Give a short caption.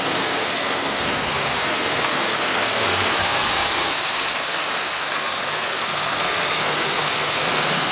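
Several Märklin HO model trains running on metal M-track: a steady rushing rattle of wheels on the stamped rails, with faint motor hums beneath it.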